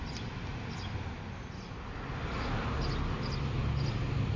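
Street traffic rumble that grows louder through the second half as a motor vehicle comes closer.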